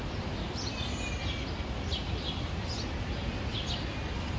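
Outdoor background: a steady low rumble and hiss, with a few short bird chirps scattered through.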